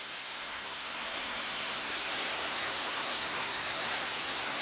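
Steady, even outdoor hiss with no distinct events, growing louder over the first couple of seconds and then holding level.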